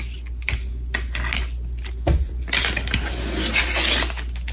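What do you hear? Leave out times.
Tarot cards being handled: scattered light clicks and taps as cards are turned and laid down.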